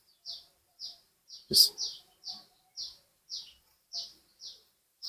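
A small bird chirping over and over, short high downward chirps about twice a second, with one soft knock a little under two seconds in.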